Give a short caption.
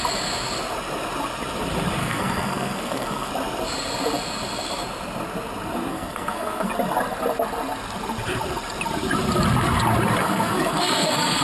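Muffled underwater noise heard through a GoPro dive housing.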